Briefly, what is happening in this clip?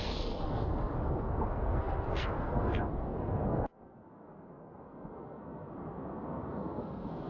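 Whitewater rapids rushing and splashing loudly around a kayak, close on a boat-mounted camera microphone.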